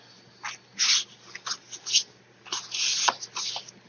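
Cardstock pages and photo mats of a paper mini album being handled: faint, intermittent rustling and sliding of paper with a few light taps.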